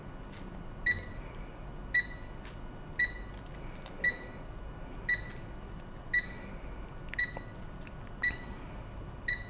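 Handheld formaldehyde and TVOC air-quality meter sounding its over-limit alarm: nine short high beeps, evenly spaced about once a second. The alarm is set off by vapour from the orange being peeled beside it, which drives the meter's TVOC and formaldehyde readings over the limit.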